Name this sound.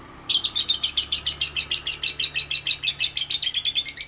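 lovebird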